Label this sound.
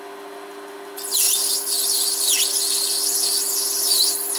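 lathe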